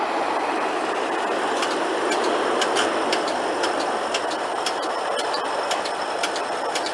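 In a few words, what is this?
level crossing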